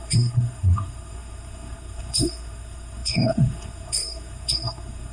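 About six faint, sharp clicks of computer controls, spread unevenly through the few seconds.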